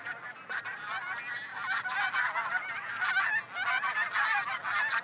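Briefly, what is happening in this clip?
A flock of taiga bean geese calling: many overlapping honks.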